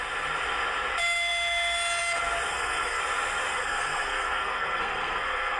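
Sound decoder of a PIKO H0 model of the DB class 364 diesel shunting locomotive, playing its diesel engine running steadily through the model's small loudspeaker. About a second in comes one single-pitched horn blast lasting just over a second.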